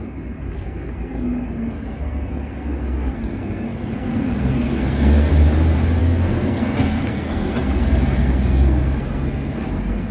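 Vehicles driving past close by on a street: a van passes about halfway through, then a car near the end, each a swell of engine and tyre noise over a background of traffic.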